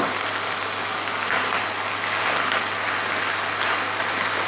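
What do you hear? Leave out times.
Chopped courgettes sizzling in a non-stick pan over high heat, stirred now and then with a spatula that scrapes and knocks against the pan in short clicks.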